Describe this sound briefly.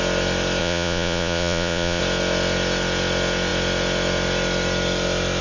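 Steady electrical hum made of several even, unchanging tones.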